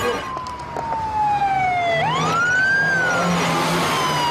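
Police car siren wailing: a slow falling tone that swoops back up about two seconds in, holds briefly, then falls slowly again, with a low engine hum beneath it.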